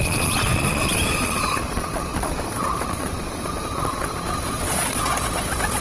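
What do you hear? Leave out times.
Forest ambience: insects buzz steadily at several pitches, one of them pulsing.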